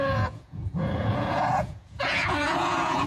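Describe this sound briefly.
Two European badgers fighting.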